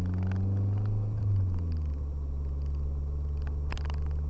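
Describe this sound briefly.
Car engine heard from inside the cabin under hard acceleration.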